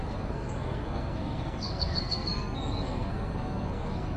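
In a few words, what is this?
songbird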